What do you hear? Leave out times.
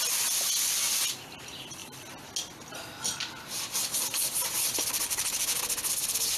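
A scrub brush scrubbing the rubber sidewall and whitewall of a wet tire by hand, in quick rubbing strokes.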